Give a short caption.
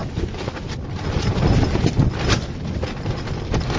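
Wind buffeting an ice-fishing tent: a low rumble with irregular flaps, knocks and rustles of the tent fabric and gear.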